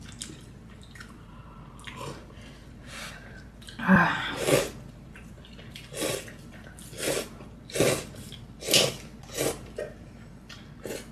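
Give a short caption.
Close-miked eating sounds.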